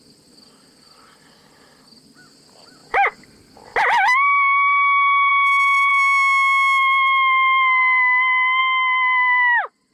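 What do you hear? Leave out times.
Two coyote lone howls blown on an MFK 2-Reed Pup Howler diaphragm call.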